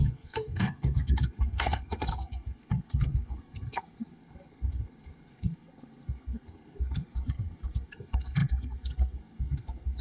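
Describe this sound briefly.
Typing on a computer keyboard: irregular runs of keystrokes.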